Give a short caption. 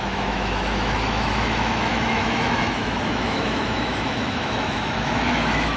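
Heavy diesel trucks driving past one after another, engines pulling away and changing pitch as they accelerate.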